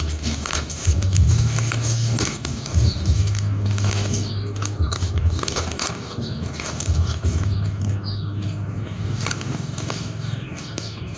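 Clear plastic toy bag being crinkled and pulled open by hand, with irregular sharp crackles and tearing of the plastic.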